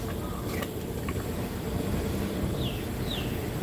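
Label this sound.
ladle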